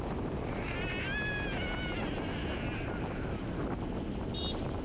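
Wind buffeting the microphone of a camera on a moving motorcycle, a steady rushing noise over the running of the bike. A short high-pitched tone sounds about a second in.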